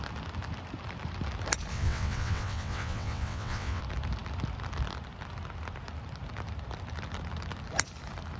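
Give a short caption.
Driver clubhead striking a golf ball off the tee.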